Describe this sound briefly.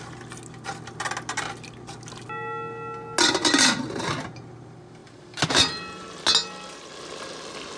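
Utensils knocking and scraping in an aluminium cooking pot as a spinach and paneer curry is stirred.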